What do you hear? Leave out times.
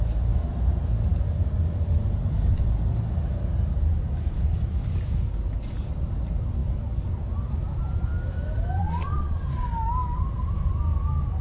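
Steady low rumble of a car cabin in traffic.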